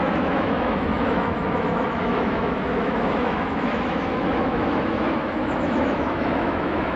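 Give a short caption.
Jet airliner on approach to land flying past, its engine noise loud and steady throughout.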